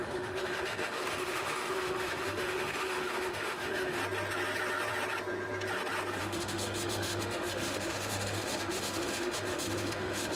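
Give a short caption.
Wood lathe running with a steady motor hum while a scraper cuts and rubs on the spinning wooden blank.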